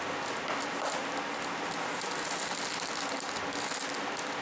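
Gloved hands pressing and working resin-wetted fiberglass on a plastic sheet: scattered light crackles and rustles over a steady background hiss, with one short falling squeak about half a second in.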